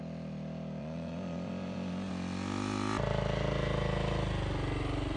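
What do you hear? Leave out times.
Yamaha YZ250F dirt bike's four-stroke single-cylinder engine running under load while towing a snowboarder.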